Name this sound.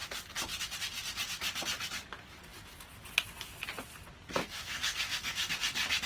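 polish rubbing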